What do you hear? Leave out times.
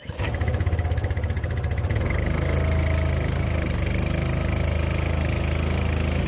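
Gas engine of a 6-inch Wallenstein wood chipper on a tracked carrier, running steadily as the machine drives along on its tracks.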